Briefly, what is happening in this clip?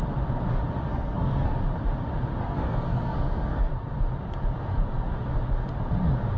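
Steady, rumbling wind buffeting on a head-mounted GoPro's microphone while riding an e-bike, loudest at the low end.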